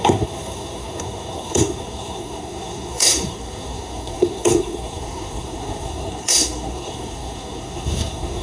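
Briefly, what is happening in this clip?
Irregular clicks, taps and knocks from hands handling a stainless-steel electric kettle, its plastic handle and its base.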